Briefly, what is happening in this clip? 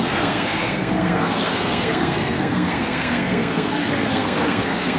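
Modified race cars' V8 engines running around a short flat track, a pack of engines whose pitch rises and falls over and over as cars pass close by and move away.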